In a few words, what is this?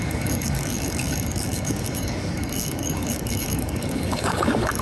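fishing reel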